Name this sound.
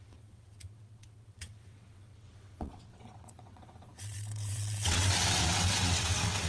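model train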